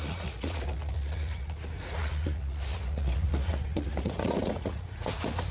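Nylon hammock fabric rustling and scraping as a man climbs into a lay-flat camping hammock and settles his weight, with scattered small clicks over a steady low rumble and a denser muffled burst of movement about four and a half seconds in.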